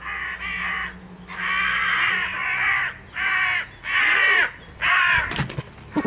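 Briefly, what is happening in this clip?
Angry corvids cawing harshly over and over.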